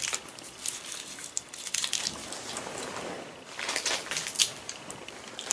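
Plastic snack wrapper crinkling as it is handled and pulled at, in several bursts of rustling with short pauses between.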